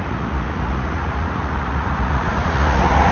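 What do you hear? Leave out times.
City road traffic.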